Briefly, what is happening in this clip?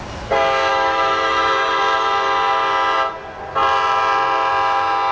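Diesel locomotive horn on the Reading & Northern F units, sounding two long blasts.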